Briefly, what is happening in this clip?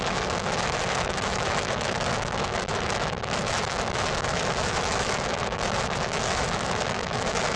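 Strong wind buffeting the microphone in a loud, steady rush, the wind strong enough to blow a waterfall back up its cliff.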